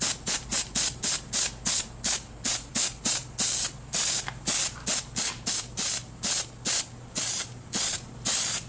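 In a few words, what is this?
spray paint can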